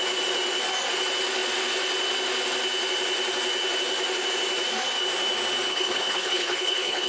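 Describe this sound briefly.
Milwaukee sectional drain machine running, spinning 5/8-inch cable down a floor drain, with a steady high whine over the motor's hum.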